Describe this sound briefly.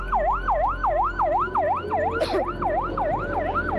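Fire truck siren in a fast yelp.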